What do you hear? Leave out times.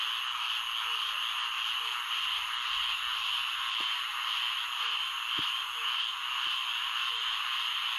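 Florida swamp ambience: a dense, steady chorus of frogs.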